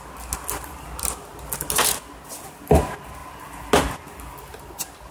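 Objects being handled and set down while rummaging in a box: three sharp knocks about a second apart, with a few fainter clicks between them.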